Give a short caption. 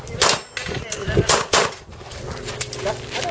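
A rapid string of handgun shots fired during a practical-shooting stage, many in quick pairs.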